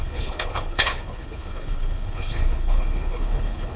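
Kitchen knife cutting through red onion halves on a tray: a few sharp clicks and crunches about half a second to a second in, then two short scraping strokes.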